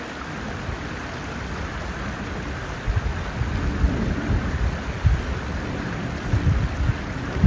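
Steady outdoor rushing noise of water or rain, with irregular low rumbles of wind buffeting the microphone.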